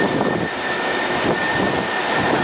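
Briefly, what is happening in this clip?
Rubber-tyred automated trains of the elevated Taipei Metro Muzha line running along the viaduct: a continuous rumble and rush of noise.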